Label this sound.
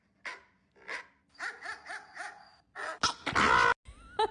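dog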